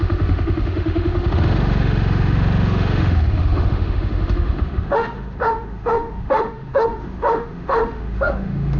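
Motorcycle engine running steadily, then louder for a couple of seconds as it pulls forward. In the second half a dog barks about eight times in quick succession, roughly two barks a second, over the engine.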